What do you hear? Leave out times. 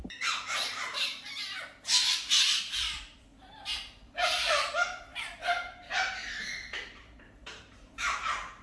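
Fennec fox giving a run of harsh, raspy squawking cries in short bursts.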